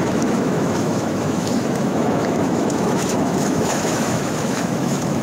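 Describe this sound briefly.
Steady wind noise on the microphone over lake water lapping.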